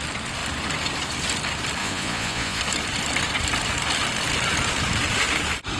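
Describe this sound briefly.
Horse-drawn corn binder rattling steadily as it cuts standing corn.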